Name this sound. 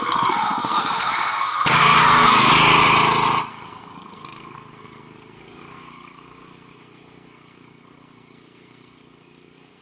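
tiller engine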